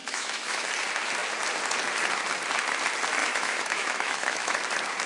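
Applause: a burst of many hands clapping that starts abruptly and stops about six seconds later.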